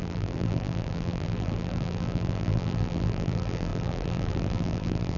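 Wind buffeting the microphone on the open deck of a moving car ferry: a loud, steady low rumble.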